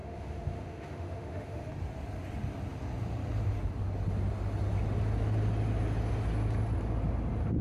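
Low, steady engine rumble of a passing vehicle, growing louder from about three seconds in, with a short gust of wind buffeting the microphone just before the end.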